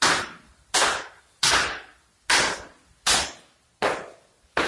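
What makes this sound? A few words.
footsteps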